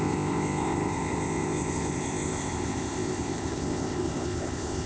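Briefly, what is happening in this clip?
Tractor engine running steadily at work ploughing, a low even drone, with short bird calls a few times over it.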